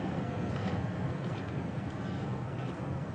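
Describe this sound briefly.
Steady low rumble of a vintage car driving along: engine and road noise.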